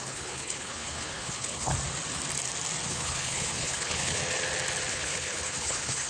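Fleischmann N gauge ICE T model train running past close by: a faint, steady whirr of its motor and wheels on the rails that grows louder as it passes, with a single click about one and a half seconds in.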